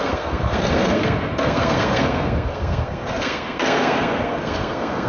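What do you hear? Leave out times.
Skateboard wheels rolling over concrete and asphalt, with several sharp clacks of the board hitting the ground.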